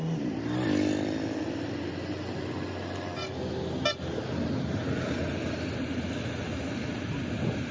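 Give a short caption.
Diesel dump truck running.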